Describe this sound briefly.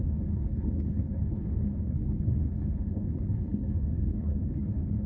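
Steady low drone of jet engines and rushing air, heard inside an airliner's cabin in flight, with a faint steady whine above it.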